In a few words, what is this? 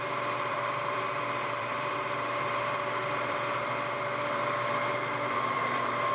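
milling machine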